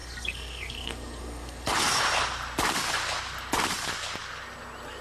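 Three pistol shots about a second apart, each a sharp crack with a short echo trailing after it.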